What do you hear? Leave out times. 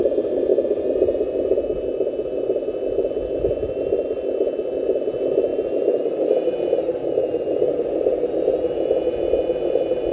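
Small electric drive motor and gearbox of a radio-controlled dump truck running steadily, with a thin high whine that shifts a little in pitch, as the truck crawls over gravel.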